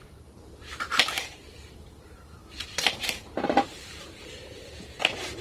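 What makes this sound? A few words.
food preparation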